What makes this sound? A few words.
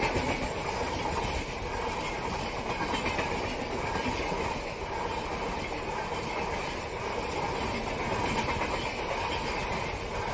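passing train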